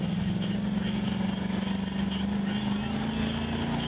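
Jeep CJ's engine held at high revs, pulling through deep mud. The note stays steady and rises slightly about three seconds in.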